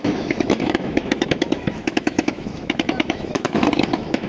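Fireworks going off in a fast, irregular string of sharp bangs and crackles, many a second, with some louder reports among them.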